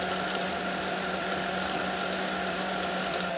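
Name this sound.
food processor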